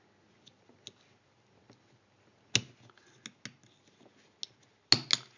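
Small scattered clicks and snaps of a plastic padlock cover being cut and pried away from its aluminium body with a utility knife and screwdriver, with a sharp crack about two and a half seconds in and a few louder snaps near the end.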